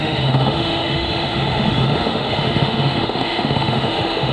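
Electric hand mixer running on low speed, its beaters working crumbly butter-and-flour cookie dough in a glass bowl. The motor whine is steady and starts winding down at the very end as it is switched off.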